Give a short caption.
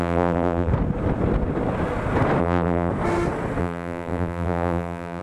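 Wind rushing over the microphone with engine and road noise from a KTM Duke motorcycle riding in traffic.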